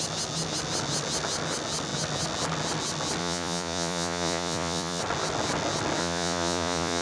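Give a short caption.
Insects calling in a fast, even pulse, high-pitched and unbroken, over a steady low hum and a wash of background noise.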